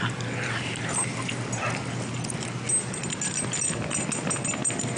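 Dog collar tags jingling as the dogs run and play, a quick run of light metallic clinks from about three seconds in.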